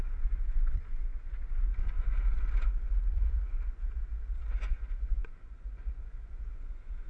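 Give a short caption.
Wind buffeting the microphone of a camera mounted on a land yacht sailing fast over hard beach sand: a heavy rumble that swells and eases, over a steady rushing hiss from the craft's run.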